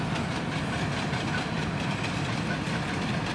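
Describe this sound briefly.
A diesel engine running steadily, low-pitched and unchanging in level.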